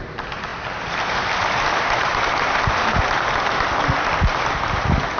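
Audience applauding, building up about a second in and thinning out near the end.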